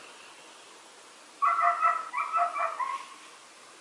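A dog whining: a run of short, high, steady-pitched whines, faint, starting about one and a half seconds in.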